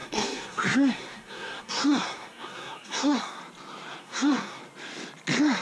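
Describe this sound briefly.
A runner's heavy rhythmic breathing while running.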